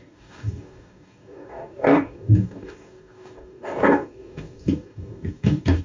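Hands working a thin, oiled sheet of msemen dough on a stone countertop: lifting, stretching and pressing it flat, with two louder sudden sounds about two seconds apart and a quick run of pats and taps near the end.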